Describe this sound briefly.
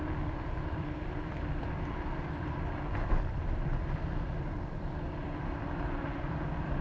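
Wind rumbling on the microphone of a camera riding along on a moving bicycle.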